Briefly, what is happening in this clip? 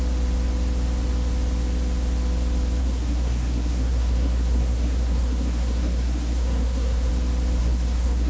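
Steady electrical buzz with hiss, unchanging throughout: unwanted noise on the soundtrack of a transferred 8mm home movie, not sound from the filmed scene.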